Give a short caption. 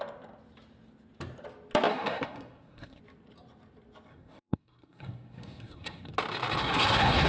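A few light clicks and knocks of pliers on a pipe fitting.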